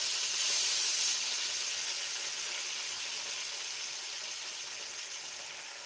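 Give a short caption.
Freshly washed gongura (roselle) leaves going into hot oil in a steel pot.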